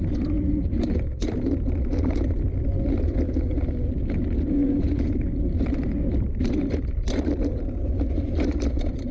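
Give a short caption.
Bicycle ride on a rough forest trail heard from a handlebar-mounted camera: a steady low rumble of wind and ride vibration, with rattling knocks as the bike jolts over bumps and boardwalk planks.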